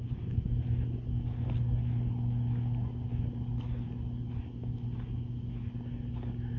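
Electrical substation buzzing: a steady low hum with a fainter higher overtone.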